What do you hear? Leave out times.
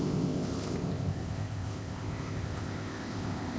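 A pack of quarter midget race cars with Briggs & Stratton Animal single-cylinder four-stroke engines running together on a dirt oval, loud and steady, their engine notes overlapping as the cars circle.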